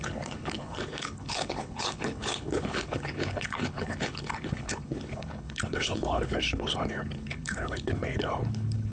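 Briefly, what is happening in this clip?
Close-miked chewing of a double-patty bacon cheeseburger: irregular crunching bites and wet mouth sounds.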